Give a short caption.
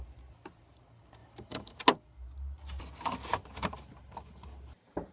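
Clicks and small metallic knocks from the battery terminal clamp being worked by hand and tool in the trunk of a 2001 BMW 325i, as the battery is reconnected.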